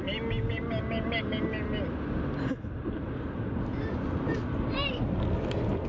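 A small child's high voice babbling and chattering over the steady road and engine rumble inside a moving car's cabin.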